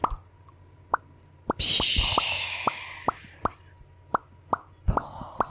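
Close-miked mouth sounds imitating fireworks: a run of about fifteen sharp mouth pops at an uneven pace. About two seconds in, a hissing sound starts and fades away over the next two seconds while the pops go on.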